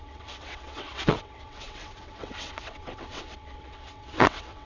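Soft brushing and handling sounds as wood stain is brushed onto a plywood workbench, with two sharp knocks, one about a second in and a louder one near the end.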